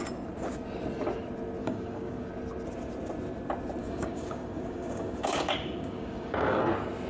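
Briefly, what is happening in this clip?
Light metallic clicks and clinks of a tubular spark plug spanner and its tommy bar as the spark plug is loosened and drawn out of a suitcase-type generator.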